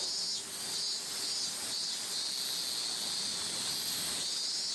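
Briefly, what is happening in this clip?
Cicadas shrilling in a summer chorus, a high, steady sizzle with fast pulsing strokes laid over it.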